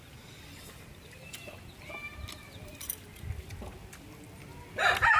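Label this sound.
rooster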